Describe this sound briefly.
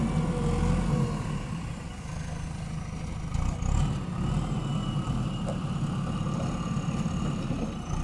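JCB backhoe loader's diesel engine running while the machine works.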